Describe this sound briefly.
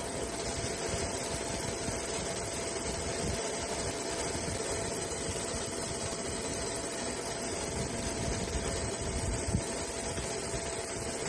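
Fiber laser engraver running while it marks a brass coin: a steady mechanical hum with a constant mid tone.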